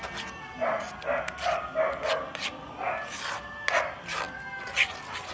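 Metal ladle scraping and stirring thick broth in an aluminium wok, a run of short rasping strokes.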